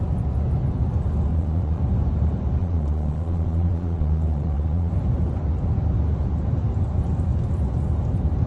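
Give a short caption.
Steady low rumble of a vehicle's engine and tyre noise heard inside the cabin while driving at highway speed.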